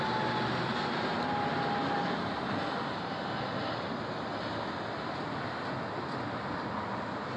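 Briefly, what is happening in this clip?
Airbus A320-233 airliner with IAE V2500 turbofans flying low overhead on approach to land.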